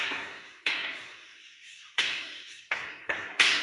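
Chalk tapping and scraping on a blackboard as words are written: about six sharp strokes, each fading quickly, the last near the end the loudest.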